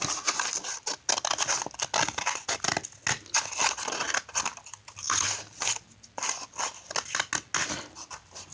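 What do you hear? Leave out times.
Cardboard blister card of a toy die-cast car being torn open by hand: a stop-start run of ripping card and crinkling plastic blister.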